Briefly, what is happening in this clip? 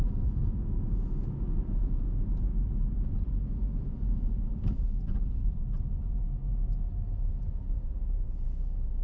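Car being driven.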